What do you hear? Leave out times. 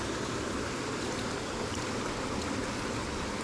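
Water of a small mountain stream running over stones, a steady, even rush close by.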